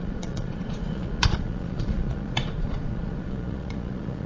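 Scattered clicks of computer keys being pressed, a handful of separate taps with two louder ones about a second and a half and two and a half seconds in, over a low steady hum.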